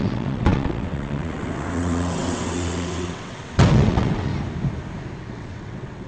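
Aerial firework shells bursting: a sharp crack about a second in, then a loud boom about four seconds in that rumbles away, and two small cracks near the end. A steady low hum runs between the bursts.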